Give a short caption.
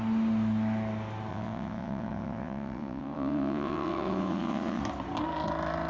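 Sports cars accelerating hard as they leave, one after another.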